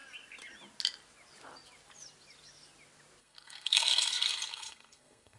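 Shelled peanuts poured from a bowl into a stainless steel grinder jar: a dense rattle of kernels striking the metal for about a second, a little past halfway. A few faint clicks come before it.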